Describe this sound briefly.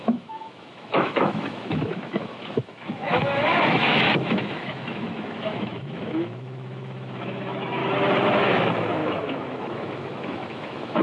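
Open touring car's engine running as it drives over rough ground.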